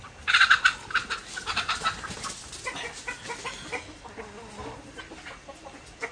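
Chickens clucking, loudest in a bout about half a second in, then in scattered shorter calls.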